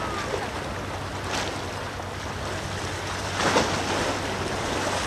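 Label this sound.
waves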